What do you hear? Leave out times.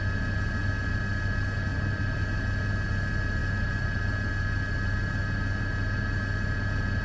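Steady helicopter engine and rotor noise from the aircraft carrying the camera: a constant low drone with a high whine over it, unchanging throughout.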